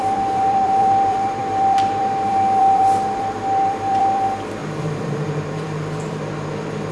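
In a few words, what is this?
tone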